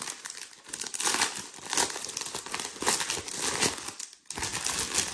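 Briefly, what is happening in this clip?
Plastic wrapping around a diamond painting canvas crinkling and crackling as it is handled and pulled open by hand.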